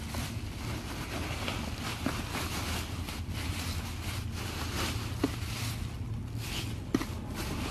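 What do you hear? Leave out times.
Thin plastic trash bags crinkling and rustling as hands dig through them.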